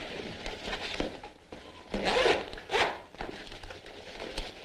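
Rustling and scraping of a cloth bag and fabric being handled, with two louder scrapes about two and three seconds in.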